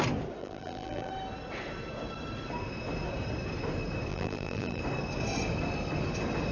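New York City R142 subway train pulling out of a station. A sharp bang comes just after the start, then a steady rumble of wheels on track with high, steady squealing tones from the wheels and motors.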